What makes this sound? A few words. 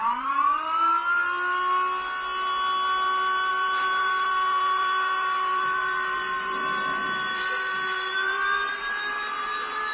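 centrifugal fan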